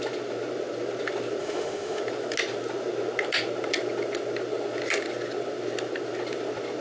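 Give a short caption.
Scattered sharp plastic clicks, about nine in all.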